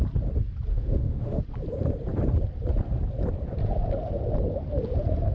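Wind buffeting the microphone with a heavy rumble, over water slapping against the hull of a bass boat.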